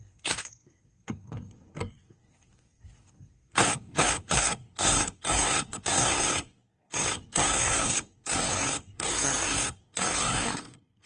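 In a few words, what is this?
impact wrench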